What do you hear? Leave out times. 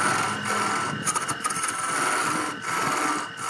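Wood lathe running with a steady whine while a turning chisel cuts the spinning wood, a rough scraping that rises and falls as the tool works.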